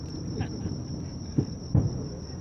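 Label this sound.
fireworks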